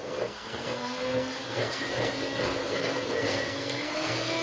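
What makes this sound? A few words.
hand mixer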